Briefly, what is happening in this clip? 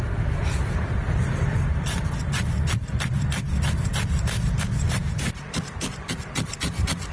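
A felting needle stabbed rapidly and repeatedly into wool roving on a bristle brush mat.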